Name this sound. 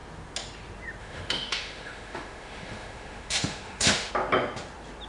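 woodworking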